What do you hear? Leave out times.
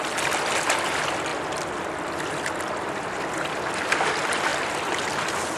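Water washing and lapping at the river's edge.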